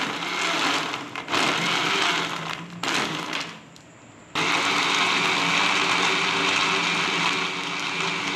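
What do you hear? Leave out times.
Electric countertop blender running on peeled peaches, ice and water.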